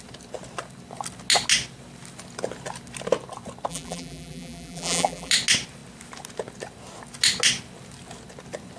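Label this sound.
clicker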